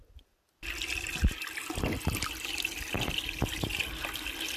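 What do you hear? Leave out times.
Water trickling and splashing over rocks in a small stream, recorded up close, with a few low thumps.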